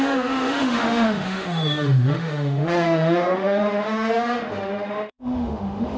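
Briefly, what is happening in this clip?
Rally car engines, a Renault Clio among them, revving hard and dropping back over and over as the cars brake into and power out of tight tarmac corners.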